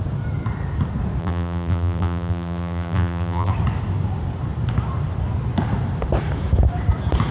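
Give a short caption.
Outdoor park ambience.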